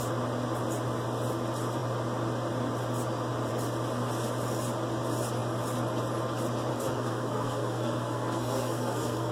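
Steady low hum and hiss of room noise, with faint, short, scratchy strokes of a vintage straight razor scraping through lathered stubble on the neck every second or so.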